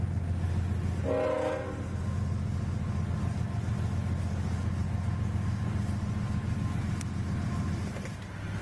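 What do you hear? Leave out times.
Freight trains passing close by.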